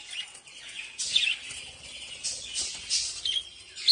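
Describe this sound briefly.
A flock of budgerigars chattering and chirping: a continuous stream of short, high chirps and warbles from many birds at once.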